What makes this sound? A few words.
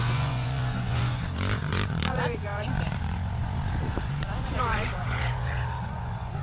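motorcycle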